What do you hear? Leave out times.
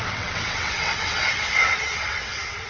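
Three coupled GBRf Class 66 diesel locomotives running light past at speed.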